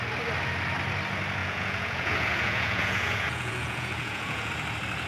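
Several New Holland diesel tractor engines running together as the tractors drag blades and ploughs through the soil: a steady low engine sound with a brief louder stretch in the middle.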